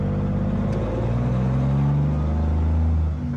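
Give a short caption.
Cummins L10 straight-six diesel in a 1987 Ford L9000, running through 6-inch straight-pipe stacks while pulling up through the gears loaded to 36,500 lb gross.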